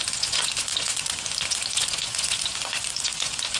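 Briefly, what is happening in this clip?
Sausages frying in oil in a pan on a wood-burning tent stove: a steady high sizzle with frequent spits and crackles.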